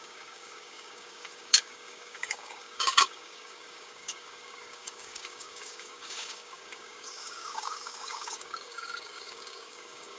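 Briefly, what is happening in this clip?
Metal spatula scraping and clinking against an aluminium wok while a chunky tomato-sauce stew of chicken, carrots and potatoes is stirred.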